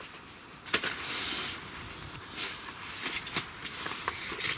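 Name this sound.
camp cot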